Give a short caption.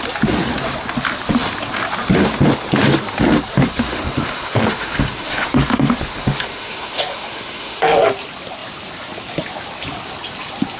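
Water trickling steadily.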